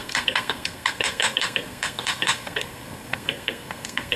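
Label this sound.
clicking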